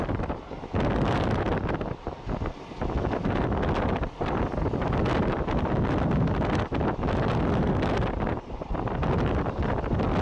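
Wind buffeting the microphone at the open window of a moving train, gusting and dipping irregularly over the steady rumble of the train running along the track.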